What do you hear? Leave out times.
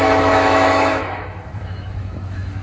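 BNSF SD70ACe diesel locomotive's multi-chime air horn sounding a horn salute.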